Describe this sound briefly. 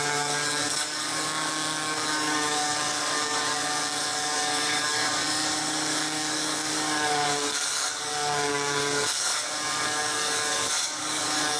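Pulsed MIG welding arc on aluminum from a Stel Max 403S welder.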